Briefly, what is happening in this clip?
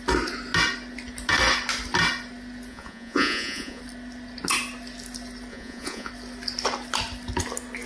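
Close-up wet eating sounds of pounded yam fufu and vegetable soup eaten by hand.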